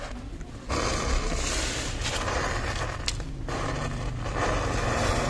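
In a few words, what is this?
matches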